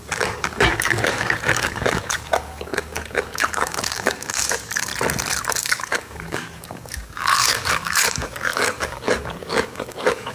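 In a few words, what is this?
chewing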